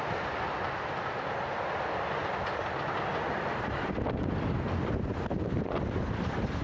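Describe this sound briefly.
Distant steam-hauled passenger train running past.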